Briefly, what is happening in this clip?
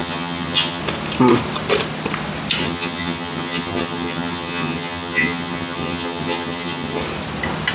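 A person chewing food with her mouth close to the microphone: soft, scattered smacking and clicking mouth sounds.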